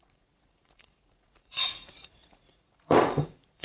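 A metal fork clinking against a plate three times, the second clink fuller and heavier than the others.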